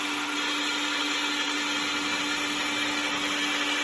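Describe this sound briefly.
Electric meat grinder running steadily, its motor giving an even, unchanging hum as raw meat is ground and pushed out through the grinder plate.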